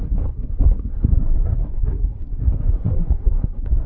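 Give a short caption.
Loud, gusty wind buffeting on the microphone of a camera on a motorcycle riding at road speed, a low rumbling noise with the motorcycle's running and road noise underneath.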